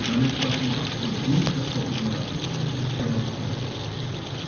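Beef mince simmering and sizzling in an aluminium pot as the last of its cooking water boils off: a steady hiss with small crackles throughout.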